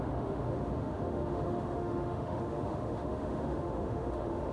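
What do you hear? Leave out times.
Steady drone of a heavy truck on the move, heard from inside the cab: engine and road noise with a constant hum.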